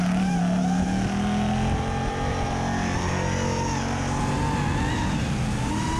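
Racing quadcopter's Cobra 2205 motors and props whining, the pitch wavering up and down with throttle, over the engines of stock cars running on the track. A car's low engine note is loudest in the first two seconds and rises slightly; the drone whine flattens through the middle and wavers again near the end.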